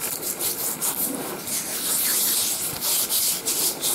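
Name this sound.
hands rubbing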